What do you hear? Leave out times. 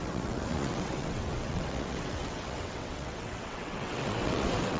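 Sea waves breaking against rocks.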